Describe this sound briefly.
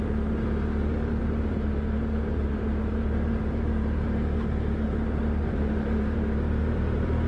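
ATV engine running steadily while riding.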